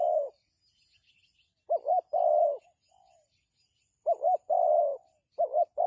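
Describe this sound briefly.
Spotted dove cooing.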